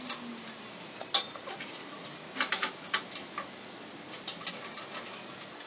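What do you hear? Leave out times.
Irregular sharp metallic clicks and clinks from gloved hands working the latch and front door of a steel barrel BBQ grill.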